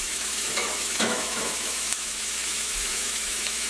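Chopped red onion, garlic and dried chillies sizzling in sesame oil in a nonstick pan as the onions sauté down: a steady frying hiss with a few light crackles.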